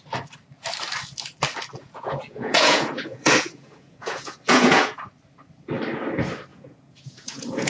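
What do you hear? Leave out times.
15-16 Upper Deck Series 2 hockey card packs being taken out of their tin, set down and torn open: irregular crinkling of the pack wrappers.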